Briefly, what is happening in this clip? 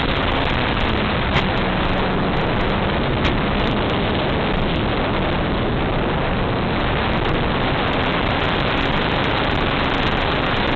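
Loud, steady rushing noise of a small FPV RC plane in flight: its propeller and the wind heard through the onboard microphone, with a faint motor tone that shifts in pitch now and then.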